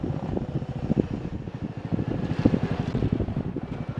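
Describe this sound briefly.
Motorcycle engine running at low revs, a fast, even pulsing, with wind noise on the microphone.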